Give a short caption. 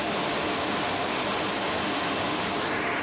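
Concrete mixer truck running with its drum turning while discharging concrete down the chute into a crane bucket.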